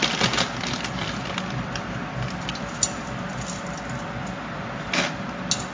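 Rock salt being sprinkled onto ground pork in a stainless-steel pot: a soft rattle of grains over a steady background hiss, with a few light clicks.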